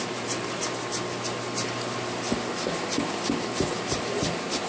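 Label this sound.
dog scratching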